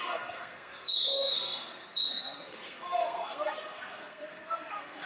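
Voices echoing in a large sports arena, with three steady, high-pitched referee whistle blasts. The first comes about a second in and is the loudest; the last starts near the end.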